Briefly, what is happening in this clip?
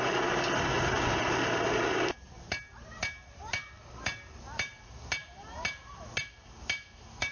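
A hand-cranked cast-iron forge blower runs steadily, pushing air into the coal fire.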